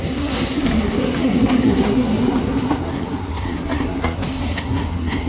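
ETR 500 Frecciarossa high-speed electric trainset departing at low speed, its wheels clicking over rail joints and points under a steady rumble and low hum. The rear power car rolls past about three and a half seconds in.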